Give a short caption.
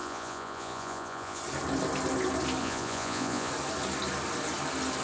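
Kitchen tap running into a plastic basin of sauerkraut in a stainless steel sink while hands swish the shredded cabbage in the water.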